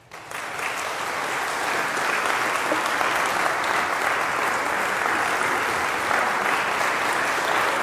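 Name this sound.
applause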